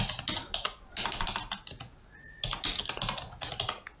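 Typing on a computer keyboard: two quick runs of keystrokes with a short pause about two seconds in.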